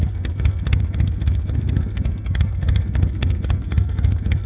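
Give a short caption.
A motorcycle engine running loudly and steadily, a deep drone overlaid with rapid clattering ticks.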